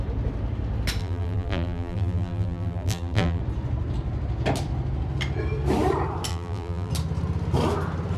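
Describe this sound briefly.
Sharp metal clinks and knocks from tools and parts on a heavy truck differential being dismantled, over the steady drone of a vehicle engine running.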